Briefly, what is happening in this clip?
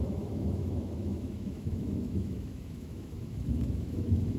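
Thunder rumbling and rolling over steady rain.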